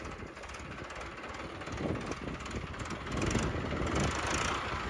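Modified tractor's engine running under way, getting louder about three seconds in as it is driven harder.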